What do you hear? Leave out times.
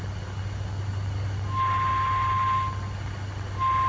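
Zenith 7S529 tube radio's speaker sounding a signal generator's steady test tone while the set is aligned on shortwave. The tone comes and goes in short spells as the tuning is adjusted.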